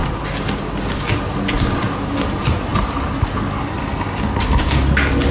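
Light, irregular clicks and taps of Bengal kittens' claws and paws on a hard tiled floor close to the microphone, a few a second, with a low hum coming in near the end.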